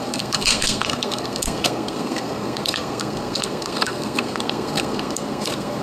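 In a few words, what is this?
hard drive handling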